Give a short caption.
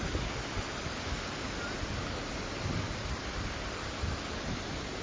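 Steady rushing and splashing of running water.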